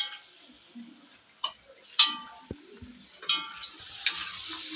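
A metal spoon clinking against an iron wok (cheenachatti) as banana fritters are stirred in hot oil: a string of sharp clinks spaced a half to one second apart, several with a short metallic ring, over a faint sizzle of frying.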